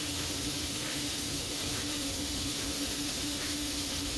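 Food sizzling steadily in a pan, with a steady low hum underneath.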